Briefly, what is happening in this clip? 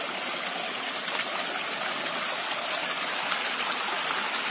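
Small, shallow forest stream running over rocks, a steady rush of flowing water.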